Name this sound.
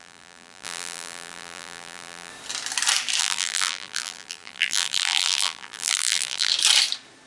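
parchment paper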